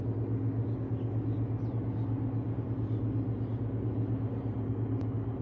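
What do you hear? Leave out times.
A large engine running steadily, a continuous low droning hum that holds one pitch throughout.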